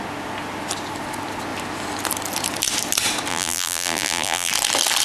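Plastic wrapper being peeled and crumpled off a plastic surprise egg: a crinkling, crackling run that starts about two seconds in and grows denser and louder toward the end.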